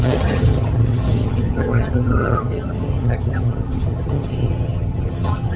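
Steady low rumble of a moving airport shuttle bus, heard from inside the cabin.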